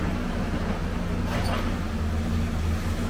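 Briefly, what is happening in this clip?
Heavy diesel excavator engine running steadily, with scattered clanks and scrapes of scrap metal being handled.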